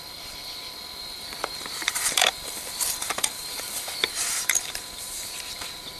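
A few rustles and short clicks, with one much louder sharp crack about three seconds in, over a steady high whine.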